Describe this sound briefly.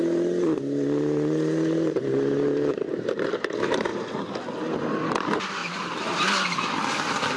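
Rally car engine at full throttle on a gravel stage, its pitch climbing and dropping sharply again and again as it shifts up through the gears, over a steady rush of tyres and gravel.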